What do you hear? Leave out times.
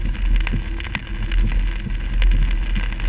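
Car cabin noise while driving in heavy rain: a steady low road and engine rumble with rain spattering on the windshield and body.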